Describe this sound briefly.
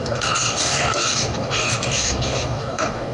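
Slotted metal spoon stirring and scraping flour-and-water pan gravy in a stainless steel skillet: repeated irregular scraping strokes with a few sharp clinks of metal on the pan.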